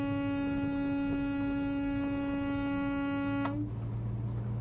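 Truck air horn held in one long, steady blast that cuts off suddenly about three and a half seconds in, leaving a truck engine's drone.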